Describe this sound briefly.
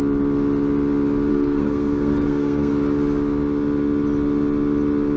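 Small motorcycle engine running steadily at highway cruising speed, with wind rumble on the helmet-mounted camera.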